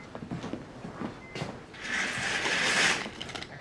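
Window blinds being drawn shut: faint light ticks, then about two seconds in a swishing rattle of the slats that lasts over a second and fades out.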